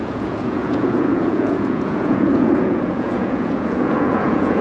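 Steady low rumble of distant engine noise, swelling a little after the first second.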